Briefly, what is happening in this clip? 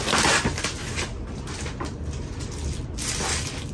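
Irregular clicks, knocks and crinkling from unwrapping the packaging and handling the parts of a newly unboxed electric bike.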